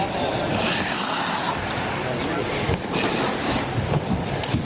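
Sounds of ice hockey play in a large, mostly empty rink: skate blades scraping the ice in short hissing bursts, sticks and puck clicking, and players' distant shouts over a steady background noise.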